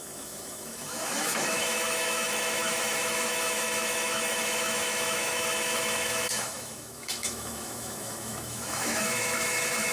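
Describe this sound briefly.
Bafang BBS02 750 W mid-drive motor whining as it drives the chain and spins a bike's rear wheel on a stand.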